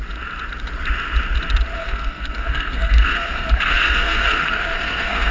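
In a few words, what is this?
snow scraping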